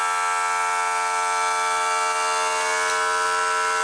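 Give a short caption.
A steady, continuous buzzing drone made of many held tones, even in loudness throughout.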